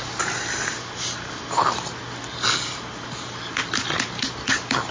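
English bulldog making a few short, rough play noises that sound like a monster, then a quick run of about seven sharp clicks about three and a half seconds in.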